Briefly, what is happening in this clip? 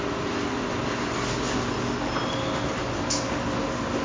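Cabin noise of a Kawasaki-Nippon Sharyo C751B electric multiple unit slowing to a stop at a station: a steady low rumble and hum.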